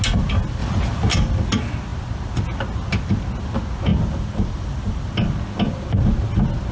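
Irregular light metallic clicks and taps as a rear brake caliper is worked into place by hand over the pads and rotor.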